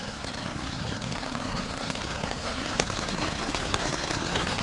Soundscapes > Nature
Desolation Wilderness - Rain and Thunder - In Tent
Rain and thunder while backpacking in Desolation Wilderness, near Lake Tahoe. This is recorded from underneath our tent, around midnight.
Rain, Thunderstorm, Wilderness, Storm, Weather, Lightning, Thunder